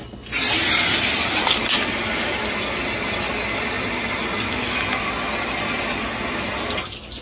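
Kitchen tap running water into a small watering can to refill it. The flow starts suddenly about half a second in and is shut off near the end, with one sharp knock a little after it starts.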